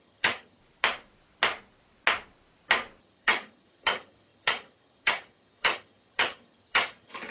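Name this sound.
hammer on anvil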